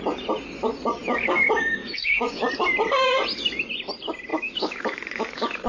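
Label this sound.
chickens, alarm clock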